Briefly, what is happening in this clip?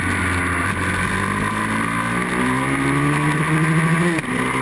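Onboard sound of a racing pit bike's single-cylinder engine at full effort, its pitch climbing under throttle and dropping sharply again and again as the rider shifts and brakes for the corners.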